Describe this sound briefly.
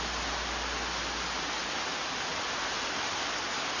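Heavy tropical downpour: a steady, dense hiss of rain pouring onto a road and pavement.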